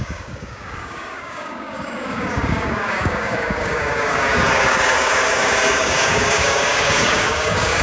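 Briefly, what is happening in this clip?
Kingtech K102 model jet turbine of a radio-controlled Mirage 2000 running at flight power as the jet flies past.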